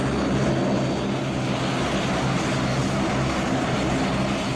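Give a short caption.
Bombardier Q400's Pratt & Whitney PW150A turboprops running as it taxis close past, a steady propeller drone with a low hum and a turbine hiss.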